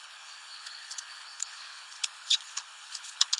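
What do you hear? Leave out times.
Great tits pecking at sunflower seeds on a feeder tray: irregular sharp taps and clicks of beaks and feet, some in quick runs, over a faint steady hiss.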